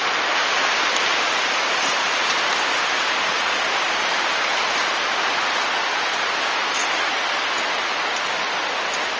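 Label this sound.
road traffic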